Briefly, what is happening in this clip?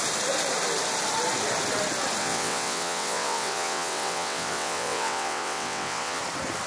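Outdoor fountain water splashing in a steady hiss, with faint voices of people in the background.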